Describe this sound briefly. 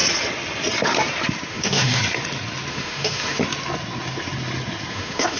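Chicken pieces sizzling in a metal kadai as a spatula stirs them.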